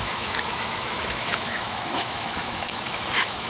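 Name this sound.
hex key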